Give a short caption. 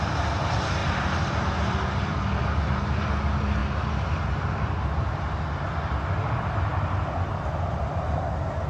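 Hemi V8 of a Dodge Ram Rumble Bee pickup launching down a drag strip beside another car.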